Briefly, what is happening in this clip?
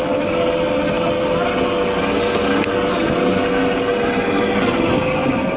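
Electric motors and gear drivetrains of 1:10-scale RC crawler trucks whining steadily as they crawl over forest ground and stumps.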